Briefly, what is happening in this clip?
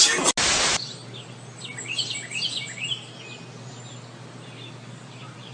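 Small birds chirping in short, falling chirps over a steady low hum.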